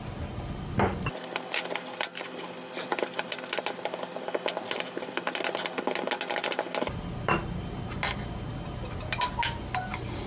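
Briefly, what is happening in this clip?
Metal fork clinking and scraping against a glass bowl while mashing hard-boiled eggs.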